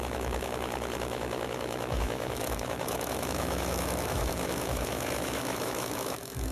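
Supermarine Spitfire's V12 piston engine starting up and running, a loud steady rumble with a low pulsing beat. The sound drops sharply and changes about six seconds in.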